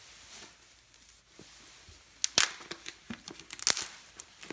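Cardboard flat-pack furniture box being torn open and handled: scattered scrapes and sharp cracks, the loudest about two and a half and four seconds in.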